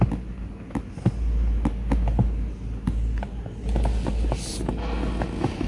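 Handling noise on a handheld phone microphone: a low rumble that comes and goes, with scattered light taps and clicks and a brief rustle a little over three and a half seconds in.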